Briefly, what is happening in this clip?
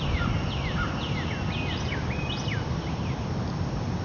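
Several wild birds singing and calling at once: short chirps, trills and repeated phrases overlapping, over a steady low rumble.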